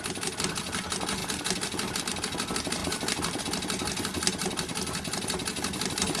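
Vintage treadle sewing machine running steadily in straight stitch, a rapid, even clatter of the needle mechanism as it stitches through hooped fabric.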